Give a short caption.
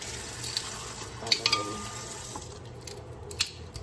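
Light clicks and knocks of a plastic jar of chicken bouillon being picked up and handled.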